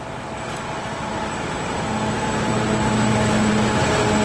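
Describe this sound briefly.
Diesel freight locomotive approaching at the head of a train of open wagons.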